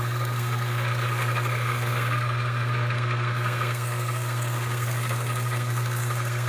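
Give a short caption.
Milling machine running with a two-flute end mill plunge-cutting deep into an aluminum block: a steady motor hum under a steady high whine from the cut.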